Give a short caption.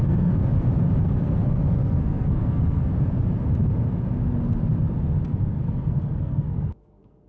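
Inside the cabin of a Tesla Model S Plaid on a hard drag-strip pass.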